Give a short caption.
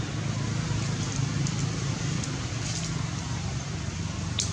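A steady low mechanical hum, with a few faint clicks.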